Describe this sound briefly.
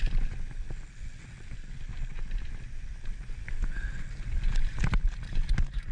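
A mountain bike clattering and rattling down a rough dirt-and-rock trail, with many sharp irregular knocks from the wheels and frame over a steady low rumble of wind on the microphone.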